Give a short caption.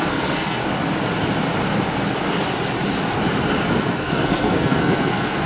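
Steady rumbling noise of wind on the microphone and sea water washing at the harbour wall.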